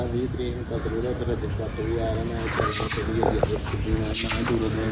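Insects chirring in a steady, high-pitched pulsing trill, with two short sharp noises about three and four and a half seconds in.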